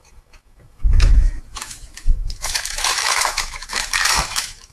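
Foil wrapper of a trading-card pack being torn open and crinkled by hand. There is a low bump about a second in, then about two seconds of dense crinkling and tearing.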